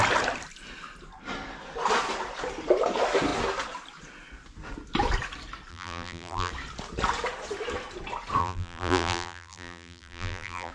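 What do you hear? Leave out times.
Shallow water sloshing and splashing in irregular bursts as a person crawls through a low, flooded mine tunnel.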